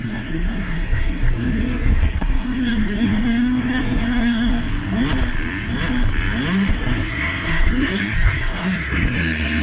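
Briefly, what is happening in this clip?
Motocross bike engine recorded onboard during a race, revving up and down as the throttle is opened and closed.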